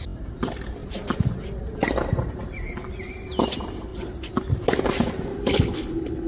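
Tennis ball being struck by rackets and bouncing on a hard court during a rally: a series of sharp pops about a second apart, the loudest about four and a half seconds in, with players' footsteps on the court between them.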